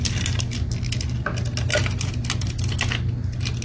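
Plastic parts of a Transformers Generations Skullgrin action figure clicking and clacking as they are rotated and pushed into place: a scattering of light, irregular clicks over a faint steady low hum.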